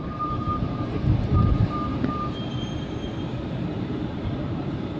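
Steady outdoor background noise with low rumbling, broken in the first half by a few short, high beeps at one pitch and one longer, higher tone.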